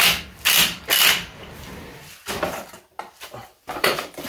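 Cordless drill spinning a socket on the flywheel bolt in three quick bursts over the first second or so. Then scattered clicks and knocks as the recoil pull-start housing is handled and seated on the engine case.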